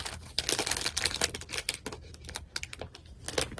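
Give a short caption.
Thin plastic packaging bag crinkling and rustling in the hands as it is handled and opened, an irregular crackle that starts a moment in and keeps going.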